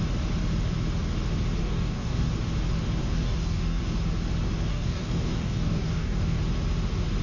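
Helicopter engine and rotor noise in flight: a loud, steady drone with an even low hum under a wide hiss, unchanging throughout.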